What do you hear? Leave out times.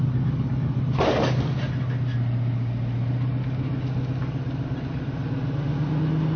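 Pickup truck engine running as it pulls an empty flatbed trailer away, the hum rising and falling slightly in pitch.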